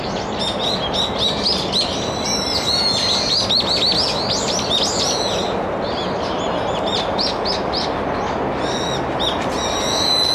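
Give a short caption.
A chorus of small birds calling: many short, sweeping high chirps, tumbling over one another, over a steady hum of distant traffic.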